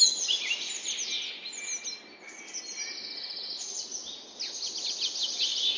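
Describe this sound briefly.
Forest songbirds singing.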